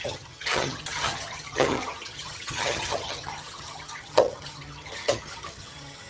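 Water splashing and sloshing in a bathtub during a small dog's bath, in uneven bursts, with two sharp knocks about a second apart near the end.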